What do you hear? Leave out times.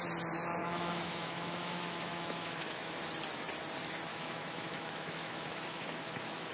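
Small 7.4 V DC drone motor spinning a plastic propeller on a toy propeller-driven snow sled.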